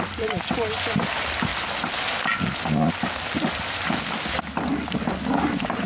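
Noodles and vegetables sizzling as they are stir-fried in a hot pan, with sharp clicks of a utensil scraping and tossing them. The sizzle eases about four and a half seconds in.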